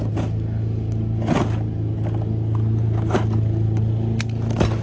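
A utility knife slitting the tape on a cardboard box, with short scrapes and clicks as the box and metal parts are handled. Behind it the steady drone of a landscaper's small engine runs throughout.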